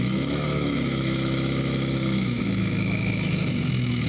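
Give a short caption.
Subaru Rally Team USA Impreza rally car's turbocharged flat-four engine running at a lumpy idle, with repeated throttle blips that make the revs rise and fall.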